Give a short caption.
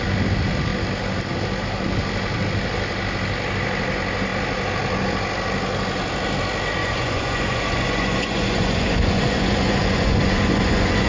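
Massey Ferguson 5613 tractor's diesel engine running steadily as it pulls a boom sprayer across the field, with a faint steady high whine over it.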